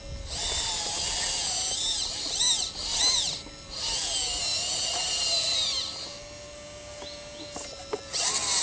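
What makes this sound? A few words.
RC track loader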